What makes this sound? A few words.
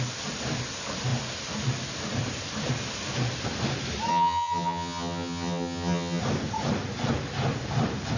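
steam locomotive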